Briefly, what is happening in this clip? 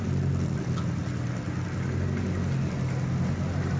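Vintage car engine idling steadily as the car rolls past at walking pace.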